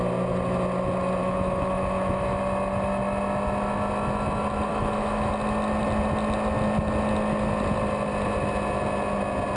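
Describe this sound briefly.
Vehicle engine and road noise at steady highway cruising speed.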